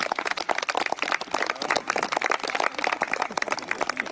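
A group of people applauding: dense, irregular clapping.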